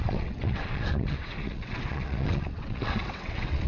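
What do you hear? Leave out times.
Downhill mountain bike ridden fast on a dirt forest trail, heard through a GoPro Hero 7: wind buffeting the microphone, tyres rolling over dirt and roots, and frequent knocks and rattles of the bike over bumps.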